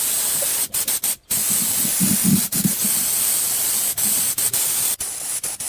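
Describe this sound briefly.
Gravity-feed paint spray gun spraying: a steady, high hiss broken by many brief gaps where the spray stops and starts.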